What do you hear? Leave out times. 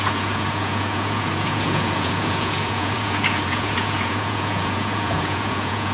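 Sliced onions and spices frying in a metal pan: a steady sizzle and bubbling with scattered small crackles, over a steady low hum.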